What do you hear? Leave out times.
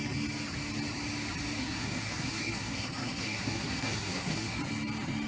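Anet A8 3D printer's stepper motors whirring in quickly changing pitches as the print head moves back and forth laying down ABS, over a steady high tone.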